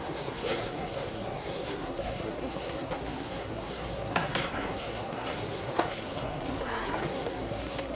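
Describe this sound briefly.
Busy market din.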